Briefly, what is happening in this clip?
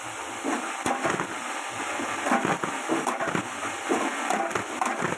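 JG 25 multifunction chopper, driven by an electric motor and belt, running while cassava tubers are fed into it. The blades chop the tubers with many sharp, irregular cracks over the steady noise of the machine.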